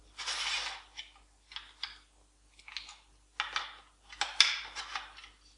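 Ares Amoeba M4 airsoft rifle being handled: light clicks and rattles of its parts with a brief scrape under half a second in. The sharpest clicks come about three and a half to four and a half seconds in, as the adjustable stock is worked.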